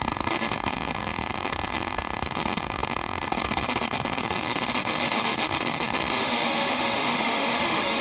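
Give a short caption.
Electric guitar played through effects pedals as a dense, steady wall of distorted noise.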